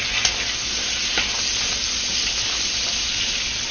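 Sliced sausage, shrimp and just-added diced tomatoes sizzling steadily in a hot nonstick wok, a bright even hiss. A couple of faint clicks in the first second and a half.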